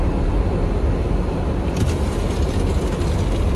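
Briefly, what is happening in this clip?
Steady low rumble of a car driving on a snow-covered road, heard from inside the cabin.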